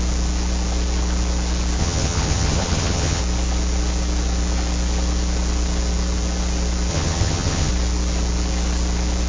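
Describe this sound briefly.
Steady low electrical mains hum with a faint hiss from the sound system; nothing else stands out.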